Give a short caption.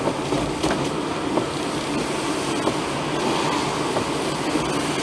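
Steady road and tyre noise of a car driving on wet pavement, heard from inside through a dashcam's microphone.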